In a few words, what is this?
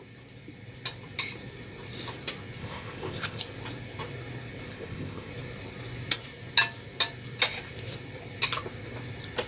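cutlery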